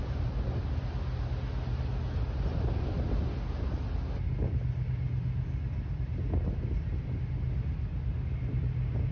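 Fast-craft ferry under way, recorded on deck: a loud, steady low engine drone with the rush of wind and churned wake water. The hiss thins a little at a cut about halfway through.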